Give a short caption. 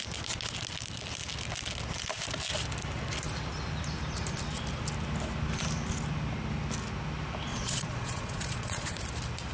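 A head of garlic pulled apart by hand.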